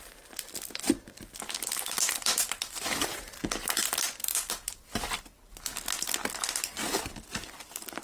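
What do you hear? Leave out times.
Foamy white slime, made with shaving foam, being kneaded, squeezed and stretched by hand. The air trapped in it crackles and pops in irregular bursts of fine, crunchy crackling, with short quieter pauses between squeezes.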